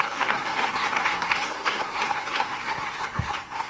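Audience applauding, a dense patter of clapping that thins out near the end.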